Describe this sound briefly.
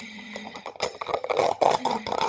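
Clear plastic lid being pried off a black plastic takeout container.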